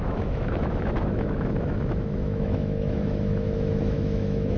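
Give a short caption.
A motorcycle engine running at a steady cruising pitch.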